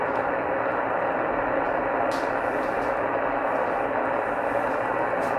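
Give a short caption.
Steady static hiss from a shortwave receiver's speaker, tuned to CB channel 38 lower sideband at 27.385 MHz, with a few faint clicks. No skip signal stands out.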